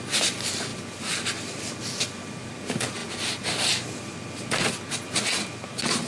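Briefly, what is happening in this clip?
Sheets of printer paper rustling and crinkling in short bursts as a cat's paw pats and scrapes at them.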